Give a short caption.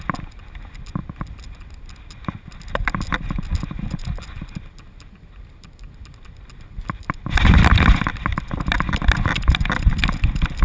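A running American Staffordshire Terrier's strides, heard through a camera strapped to its back.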